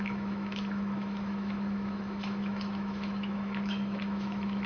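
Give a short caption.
A man chewing a mouthful of sticky, microwave-melted marshmallow: scattered wet mouth clicks and smacks, over a steady low hum.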